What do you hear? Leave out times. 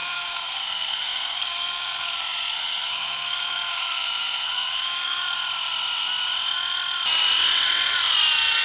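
Small electric RC helicopter.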